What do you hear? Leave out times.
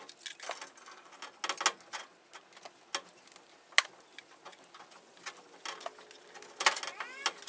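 Mostly quiet, with sparse sharp clicks and clinks of metal pipe fittings being handled and tightened on a compressed-air line drop.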